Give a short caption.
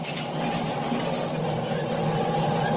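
Hydraulic shearing press running with a steady machine hum that eases and swells as the ram works, with a few sharp metallic clanks as steel plate is cut and handled.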